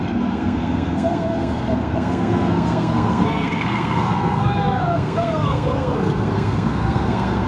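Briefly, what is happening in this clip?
A field of short-track stock car engines running together, loud and steady, as the pack races around the oval.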